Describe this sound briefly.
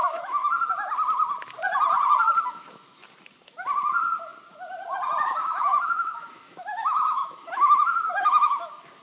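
Common loons giving their quavering tremolo calls, one phrase after another, often two calls at different pitches overlapping.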